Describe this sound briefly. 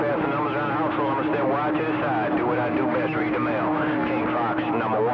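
CB radio receiving skip: several distant stations talking over one another, garbled and hard to make out, with a steady whistle of a carrier heterodyne running under the voices.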